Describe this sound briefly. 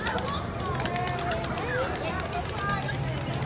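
Overlapping voices of many people talking at once along a street, with no single clear speaker, and scattered light clicks.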